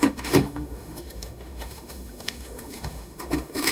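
Scattered light clicks and taps of hand tools working on an amplifier circuit board while a small capacitor is being removed, over a steady low hum.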